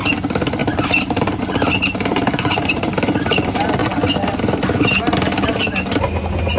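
Hand-cranked ice cream churn: the rusty iron gear head on a wooden ice-and-salt bucket being turned by its handle, with a continuous fast metallic rattling and grinding and a short high squeak recurring a little more often than once a second.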